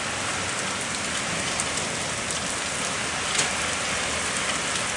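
Heavy rain falling steadily in a downpour.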